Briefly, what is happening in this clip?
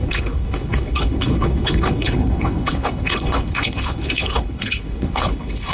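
Chewing and biting fried chicken close to the microphone: a steady run of small crisp crunches and wet mouth clicks.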